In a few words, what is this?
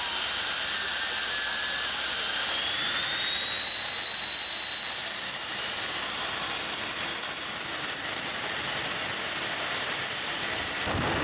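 jet engine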